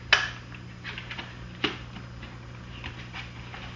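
Scattered clicks and light knocks from a Technics RS-M275 cassette deck's metal and plastic cabinet being handled and turned over on a workbench. The sharpest knock comes about a third of a second in and another near two seconds, over a faint steady low hum.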